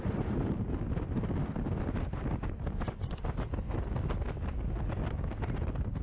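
Heavy wind buffeting the microphone aboard a small open boat running fast, over the steady drone of its 75 hp outboard motor and rushing, splashing water.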